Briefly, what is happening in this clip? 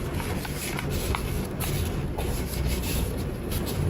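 Origami paper being folded and creased by hand: soft rustling and crinkling, with many small scattered clicks as the sheet is handled.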